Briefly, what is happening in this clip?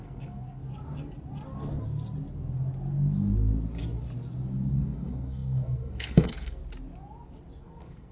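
Light clicks and clinks of hands handling a stiff stripped wire and small magnets on a tabletop.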